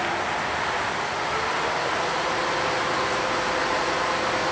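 Bridgeport vertical milling machine head running in high range, spindle turning at about 500 RPM, a steady mechanical hum with a faint whine. The whine shifts higher about one and a half seconds in.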